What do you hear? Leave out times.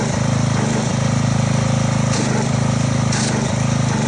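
Pressure washer running steadily while its wand sprays under the surface of a bucket of car-wash soap solution, churning it into foam, with brief splashing hisses now and then.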